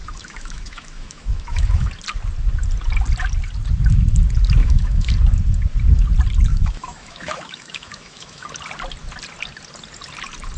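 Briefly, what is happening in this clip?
Water trickling and dripping off a double-bladed paddle and splashing lightly at a pack canoe's hull as it is paddled, with scattered small splashes throughout.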